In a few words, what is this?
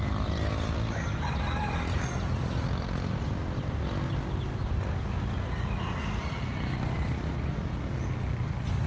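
rooster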